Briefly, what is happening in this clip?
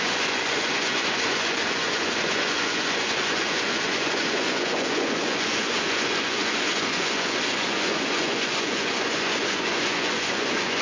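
Freight train of steel hopper cars rolling past at steady speed: a continuous clatter of steel wheels on the rails, with fine rapid clicking and no horn.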